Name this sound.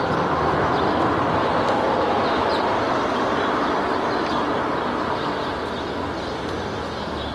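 outdoor ambience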